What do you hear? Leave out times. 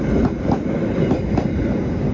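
Train running through a station.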